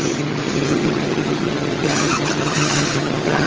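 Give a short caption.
A knife cutting through thick, layered rubber belting in several short strokes, heard over a steady low mechanical rumble. The belting is hard to cut.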